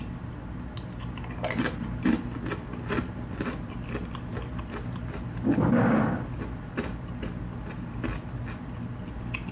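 Close-up crunching and chewing of white corn tortilla chips dipped in cheese dip, heard as scattered short crisp crunches. About six seconds in there is one louder breathy vocal sound.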